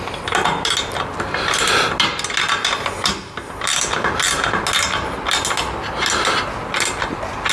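Hand socket ratchet clicking in quick, irregular strokes as a 13 mm bolt on a roof-rack load bar clamp is tightened, with a short pause near the middle.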